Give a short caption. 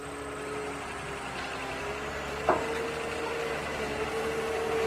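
Komatsu WA320-6 wheel loader's Cummins diesel engine revving up and down as the loader pushes into a dirt pile and lifts a full bucket.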